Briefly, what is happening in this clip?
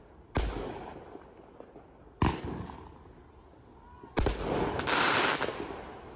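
Aerial firework shells bursting overhead.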